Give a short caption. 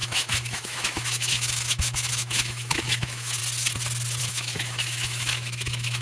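Fine steel wool wet with boiled linseed oil rubbing over the wooden top handguard of a rifle: a continuous scratchy scrubbing with many small scrapes and clicks, over a low steady hum.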